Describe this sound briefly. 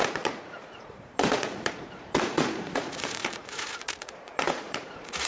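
Fireworks finale: a dense barrage of aerial bursts going off in rapid succession, bangs mixed with crackle.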